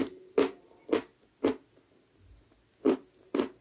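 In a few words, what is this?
chalk chewing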